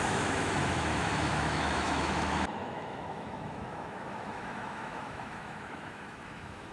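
Bombardier Global Express business jet's engines running loud on the runway, a dense jet roar that cuts off abruptly about two and a half seconds in. After the cut comes the quieter, steady jet rush of another Global Express on final approach, with a faint whine.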